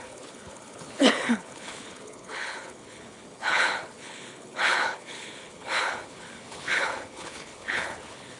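A person breathing hard and rhythmically, about one heavy breath a second, as when walking uphill. About a second in there is a single louder, short vocal sound with a falling pitch, like a gasp or groan.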